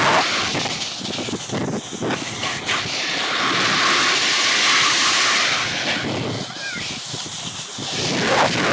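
Snowboard sliding and scraping over firm, tracked snow, with wind buffeting the microphone at riding speed. The hiss swells for a few seconds in the middle and eases again near the end.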